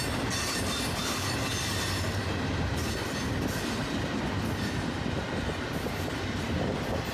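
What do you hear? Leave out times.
Double-stack intermodal well cars of a freight train rolling past.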